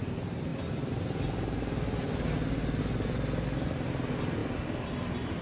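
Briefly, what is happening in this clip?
Street traffic.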